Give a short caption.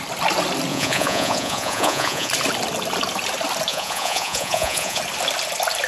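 Shallow cave stream trickling and running steadily, with scattered sharp clicks and knocks.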